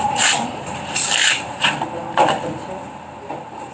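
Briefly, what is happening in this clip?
A machete blade striking and scraping at a mature coconut's fibrous husk: several sharp chopping knocks with rasping scrapes between them.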